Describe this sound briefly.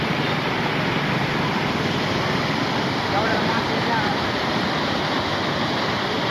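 Swollen, rain-fed river in flood spilling over a low ledge across its channel: a steady, loud rush of churning water.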